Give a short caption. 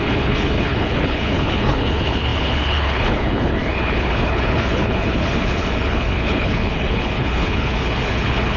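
Motorcycle engine running as the bike rides along, with wind and road noise.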